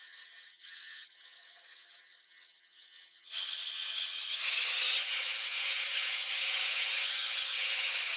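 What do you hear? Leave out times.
Angle grinder with an abrasive cutoff disc cutting through a chrome steel motorcycle fork tube.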